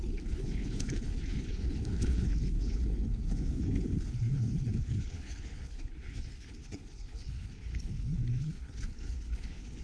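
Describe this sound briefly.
Mountain bike riding dirt singletrack: a heavy, continuous low rumble of wind and tyres on the trail, with scattered rattles and clicks from the bike.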